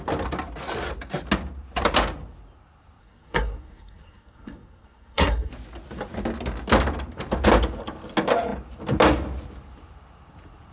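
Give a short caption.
Collapsible Zarges aluminium transport box being folded flat by hand: a string of irregular metallic clanks, knocks and rattles from its panels, hinges and handles.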